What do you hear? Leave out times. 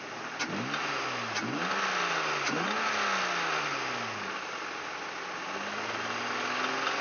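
Mazda 2.5-litre KL V6 engine being revved from idle again and again. The revs climb slowly, are held and fall back several times.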